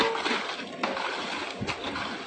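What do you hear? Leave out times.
Steel hand trowels scraping and working through freshly poured wet concrete: a run of irregular scrapes with a few short metal-on-grit knocks.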